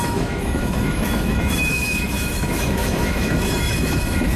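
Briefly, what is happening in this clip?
Freight cars (covered hoppers and gondolas) rolling past on jointed track, wheels rumbling and clacking.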